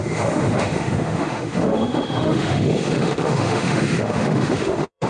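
Moving motorcycle: engine running with wind noise rushing over the phone's microphone. The sound cuts out for an instant about four and a half seconds in.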